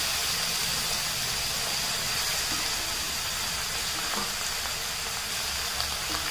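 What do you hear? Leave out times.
Boiled pieces of sheep blood with onions frying in a hot iron kadai: a steady sizzling hiss.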